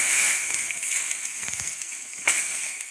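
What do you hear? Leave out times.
Dry banana leaves and palm fronds rustling and crackling as they are brushed and pushed aside. Several sharp snaps of dry leaf stand out.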